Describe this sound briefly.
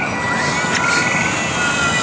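Motor and propeller of a radio-controlled glider whining as it flies close overhead.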